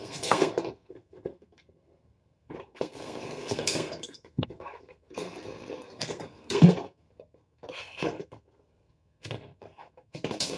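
Lego spinning tops being twist-launched by hand and spinning on a hard plastic surface, rattling and scraping in several separate bursts with short quiet gaps between.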